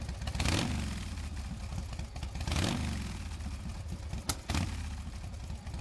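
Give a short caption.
2006 Big Dog Ridgeback chopper's carbureted 117 cubic inch S&S V-twin running through a Supertrapp exhaust: it idles.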